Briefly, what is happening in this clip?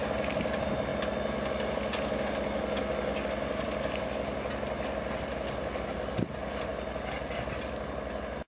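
Heavy diesel truck engines running steadily, hauling wind-turbine blades.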